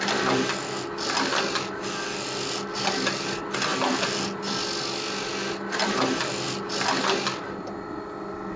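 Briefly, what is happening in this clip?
Computerized flat knitting machine running: a steady motor hum.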